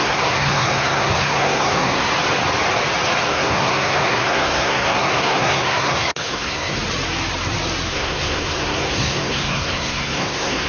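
Water pouring and splashing from a small waterfall inside a rock cave, a steady dense rush. It breaks off abruptly about six and a half seconds in and resumes a little quieter under steady low tones.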